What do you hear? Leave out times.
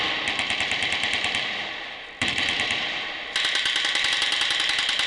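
Machine guns firing full-auto in long unbroken strings, a dense rapid rattle of shots.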